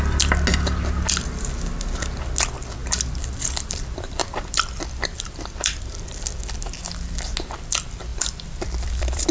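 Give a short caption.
Close-miked chewing of a mouthful of rice eaten by hand, with many small wet mouth clicks.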